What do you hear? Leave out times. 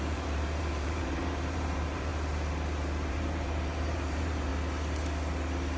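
Kobelco SK135SR excavator's diesel engine running steadily with a low, even drone.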